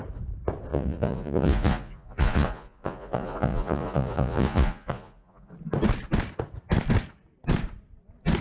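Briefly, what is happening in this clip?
Pistol-caliber carbine firing, mostly in quick pairs of shots, with short pauses between pairs as the shooter moves from target to target.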